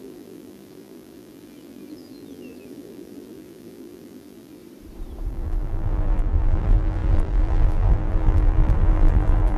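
A faint low hum at first. About five seconds in, the loud low rumble of a vehicle driving begins, with a steady drone and small rattling ticks over it.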